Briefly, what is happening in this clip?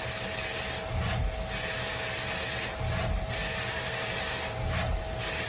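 CNC lathe cutting a thread on a spinning metal part in repeated passes.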